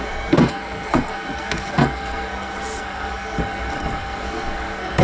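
Sharp clicks and knocks of hard plastic as a canopy hold-down is fitted back onto a Traxxas Spartan SR RC boat's hull. Three loud clicks come about half a second in, at two seconds and near the end, with fainter taps between them, over a faint steady hum.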